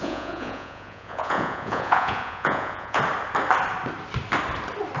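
Table tennis rally: the celluloid-type plastic ball ticking off the bats and bouncing on the table, sharp clicks about twice a second that start about one and a half seconds in, after the serve.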